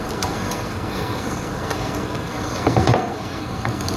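Silicone whisk beating soft bread batter in a plastic bowl: a steady stirring with small ticks, and a couple of sharper knocks about three seconds in.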